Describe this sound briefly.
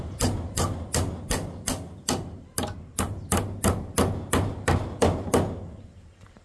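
A tool striking wood: a few scattered blows.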